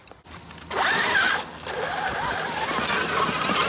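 Traxxas XRT RC monster truck's brushless electric motor whining up and down as it accelerates about a second in, with its sand paddle tires spraying sand. The sound then goes on steadily as the truck keeps driving.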